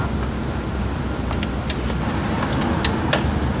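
Steady low outdoor background rumble, with a few light clicks as equipment is handled: one about one and a half seconds in and two close together around three seconds in.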